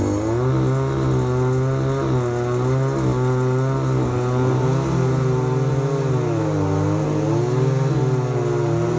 Soundscapes > Other
Vài Cưa Máy - Chain Saw
Chain saws and workers. Record use iPhone 7 Plus smart phone 2025.08.04 15:24
wood, cut, chain-saw, saw